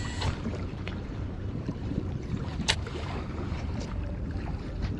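Wind rumbling on the microphone and choppy water lapping around a wading angler, with a single sharp click about three seconds in.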